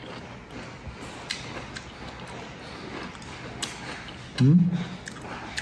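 Scattered light clicks and taps of wooden chopsticks against ceramic dishes while someone eats, with a man's brief low voice sound about four and a half seconds in.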